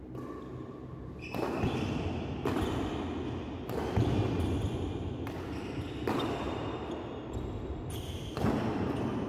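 Badminton rally: five sharp cracks of rackets hitting the shuttlecock, a second or two apart, with short squeaks of shoes on the court floor, all echoing in a large hall.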